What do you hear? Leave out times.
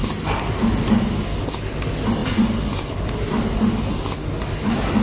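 SWT 25100H automatic cable tie gun binding wire-harness bundles: a steady air hiss with sharp clicks now and then as ties are shot through the feed hose and cinched.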